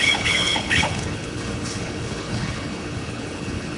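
Three short high-pitched chirps in the first second, the loudest sounds here, then a steady low hum of background machinery.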